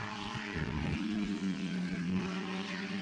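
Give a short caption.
Rally car engine running hard at high revs on the stage. The engine note climbs and holds.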